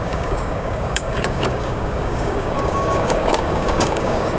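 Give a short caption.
Steady rumble and hiss of an Airbus A380's cabin, with several sharp plastic clicks as the seat's compartment panels are handled.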